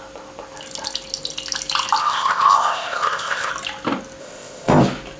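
Water being poured from a mug into a metal pot, splashing for about three seconds. It is followed by a few sharp knocks, the loudest about five seconds in.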